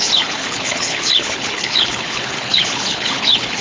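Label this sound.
birds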